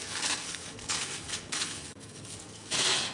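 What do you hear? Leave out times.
Aluminium foil crinkling and rustling as it is pressed and folded over a pan.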